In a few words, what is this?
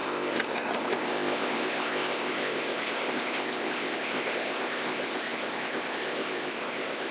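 stream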